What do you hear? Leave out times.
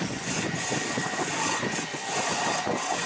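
A turning gouge cutting into a spinning blank of aged grapefruit wood on a wood lathe: a continuous scraping hiss of shavings peeling off, broken by rapid clicks as the tool meets the turning surface.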